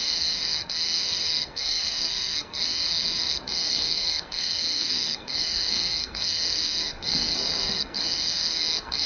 Karya Beach Camp, night time, cicada sounds
Unnamed Road, Menteşe/Muğla, Turkey, 31 July, ~23:00